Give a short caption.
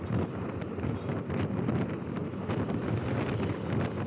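Wind buffeting the microphone of a camera on a moving motorcycle, a steady rushing with frequent gusty crackles, over the hum of the motorcycle and the road.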